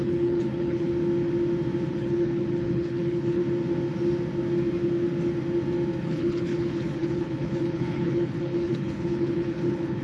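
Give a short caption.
Boeing 787 cabin noise while taxiing: a steady drone from the engines at low power and the cabin air system, heard from inside the cabin. A strong, steady hum tone runs through it.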